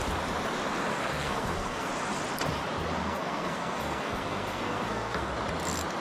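Steady rush of river water, with wind rumbling on the microphone and a few faint clicks.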